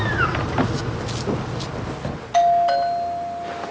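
A doorbell rings once about two and a half seconds in: a single loud chime tone that dies away slowly. Before it there is a brief high, falling cry.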